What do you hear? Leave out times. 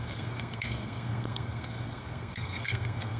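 Spanner wrench clicking and scraping against the metal oil-fill cap of a demolition hammer as the cap is screwed back on: irregular sharp metallic clicks, a few at a time, spread through the whole stretch.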